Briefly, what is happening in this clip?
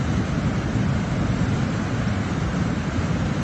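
Waterfall: a steady low rush of falling water that does not change.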